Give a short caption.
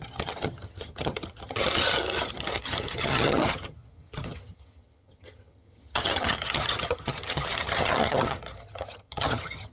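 Cardboard toy box and its plastic packaging being handled and opened: scattered taps and clicks.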